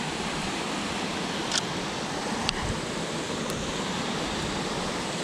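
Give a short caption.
Creek water rushing steadily over rocks below a spillway, with a few light clicks over it.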